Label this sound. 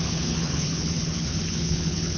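engine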